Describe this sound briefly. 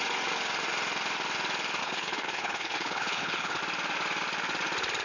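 Wheel Horse 701 garden tractor's single-cylinder engine running steadily under load as it pulls a plow through garden soil.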